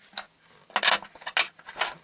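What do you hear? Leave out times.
Pneumatic brad nailer firing several single shots into plywood, each a sharp snap.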